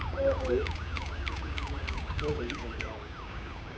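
An emergency-vehicle siren sounding in quick, even rising-and-falling sweeps, about three a second. A single sharp click comes near the end.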